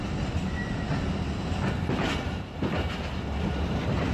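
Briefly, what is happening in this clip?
Passenger train coaches rolling along the track, heard from an open carriage window, with wheels clacking over rail joints now and then.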